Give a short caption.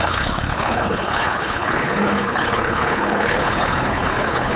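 Ursus C-360 tractor's four-cylinder diesel engine running steadily as the tractor moves slowly with a hitched potato harvester.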